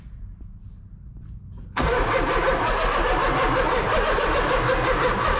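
Turbocharged GM LS V8 cranking on its starter motor, starting suddenly about one and a half seconds in and turning over steadily for about four seconds without catching, then winding down. The owners later put the failure to fire down to stale fuel that had sat in the tank for about two years.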